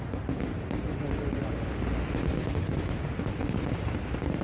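Fireworks display: a dense, irregular run of bangs and crackles over a continuous low rumble, growing thicker and louder near the end.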